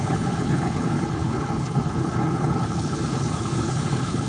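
Chicken kabobs sizzling on the hot grate of a pellet grill, over a steady mechanical hum.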